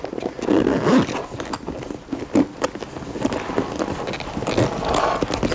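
Camera bag being zipped shut and handled: a zipper running, with scattered knocks and rustles.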